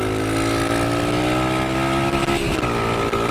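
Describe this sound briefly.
Dirt bike engine revving hard under acceleration.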